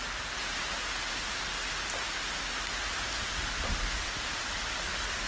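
Steady rain hiss with scattered faint drop ticks. A short low rumble swells about three and a half seconds in.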